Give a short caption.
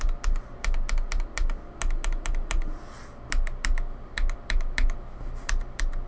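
Mechanical keyboard typing on lubed NovelKey Cream linear switches in a KBD67mkii with a brass plate and PBT Cherry-profile keycaps.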